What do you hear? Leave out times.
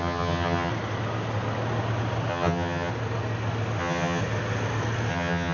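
Bugatti Veyron's W16 engine running at a steady low idle, with a few brief rises in pitch as the car creeps off at walking pace.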